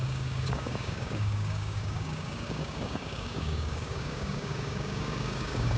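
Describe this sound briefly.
Road traffic heard from a vehicle moving slowly along a street: a steady low engine rumble with a hum that steps up and down in pitch, and a few short knocks.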